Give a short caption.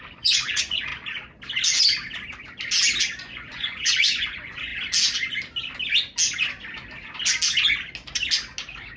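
Pet budgerigars chattering to each other.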